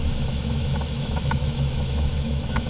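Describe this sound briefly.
Steady rumble of airflow in a DG505MB motorglider's cockpit while it glides after an engine failure, with its engine mast still raised. A few light clicks and knocks sound in the cockpit.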